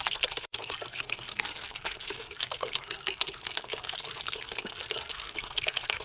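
Shallow water running and trickling over rocks, a steady splashing flow.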